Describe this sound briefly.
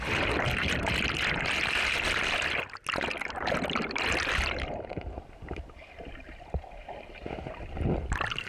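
River water splashing and gurgling around a camera as it goes in and under the surface, heard muffled from underwater.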